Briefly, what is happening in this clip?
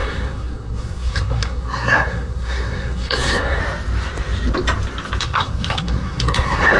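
Metal tools and engine parts clinking and knocking during work in a boat's engine bay, over a steady low hum.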